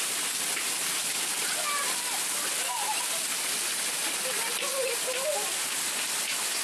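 Steady downpour of rain falling on a gravel yard and wet pavement, with a few sharp taps of drops close by.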